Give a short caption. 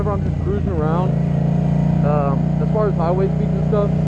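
Yamaha FZ-07's 689 cc parallel-twin engine pulling away.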